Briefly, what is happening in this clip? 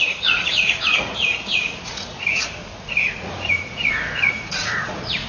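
Small birds chirping.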